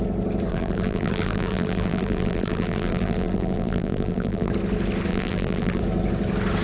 Heybeliada seaside boat, Istanbul
Boat traffic off the coast of Heybeliada island near Istanbul